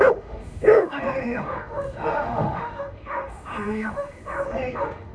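A young dog barking in sharp bursts, with yelps, while being worked up in protection-training agitation; the loudest barks come at the start and about half a second in.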